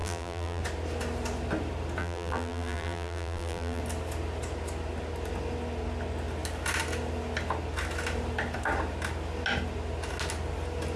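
Thin steel pick scraping and ticking against a nail buried in an oak chair post as it is dug out of the wood: scattered light clicks, with a few sharper ones in the last few seconds, over a steady low hum.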